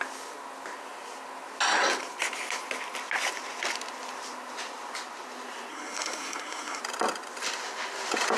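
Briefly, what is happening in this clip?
Scattered light clicks, taps and crinkles from hands handling food and packaging on a plate while putting shredded cheese on small pizzas. A faint steady high-pitched hum runs underneath.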